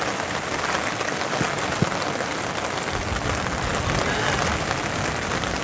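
Steady hiss of rain falling over an open football pitch, with faint players' shouts and a single sharp thump about one and a half seconds in.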